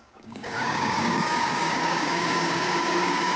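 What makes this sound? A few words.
blender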